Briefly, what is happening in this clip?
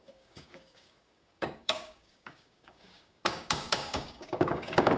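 A hammer knocking on a small bracket held in a bench vise, with tool handling.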